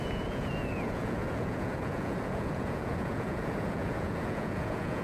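Steady rushing noise of wind and surf, with a faint high whistle that drops away about a second in.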